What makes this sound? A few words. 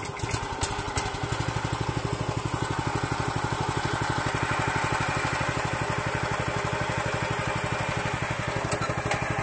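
tiller engine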